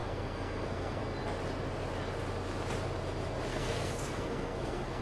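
Steady drone of running machinery with a low hum, unchanging in level.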